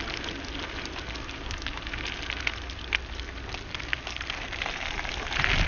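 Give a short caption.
Bicycle rolling along a gravel path with a dog running beside it on a lead: a steady crunch of tyres on grit, with scattered small clicks and jingles of metal.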